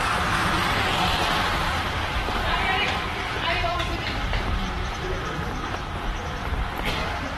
Soundscapes > Urban
250609 09h31 Albi Bd Alsace Lorraine - Walkthough Female Triathlon (bike) - OKM1 Walking
Subject : Walking by while there's a Triathlon event going by. Female cyclists passing by in the walking direction. Date YMD : 2025 06 09 (Monday) 09h31. Location : Bd Alsace Lorraine Albi 81000 Tarn Occitanie France. Outdoors Hardware : Tascam FR-AV2, Soundman OKM1 Binaural in ear microphones. Weather : Clear sky 24°c ish, little to no wind. Processing : Trimmed in Audacity. Probably a 40hz 12db per octave HPF applied. (Check metadata) Notes : That day, there was a triathlon going on. Around 2min I stop by to face the road and let people zoom past. 3 cyclists do so before begin my path again.
OKM1, walking, monday, Tascam, pass-by, Tarn, Soundman, Outdoor, Albi, OKM-1, triathlon, cyclist, Occitanie, In-ear-microphones, bike, France, fpv, 81000, Binaural, ITD, female, 2025, City, june, OKM, FR-AV2, walk